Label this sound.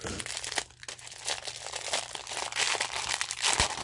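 plastic bag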